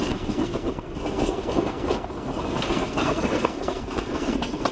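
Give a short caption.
Passenger train running at speed, heard from an open carriage window: a steady rumble of wheels on the rails with irregular clattering over the track.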